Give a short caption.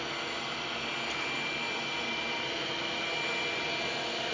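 Window-cleaning robot running on a pane of glass: the steady whine of its suction fan, with a lower tone that fades in and out several times as it moves across the glass.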